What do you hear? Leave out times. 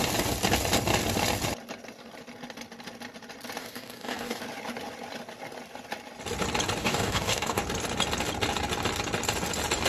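Motor-driven cast-metal meat grinder running and grinding small round candies to powder: a continuous mechanical rattle with crunching. It shifts between louder and quieter stretches at several abrupt changes.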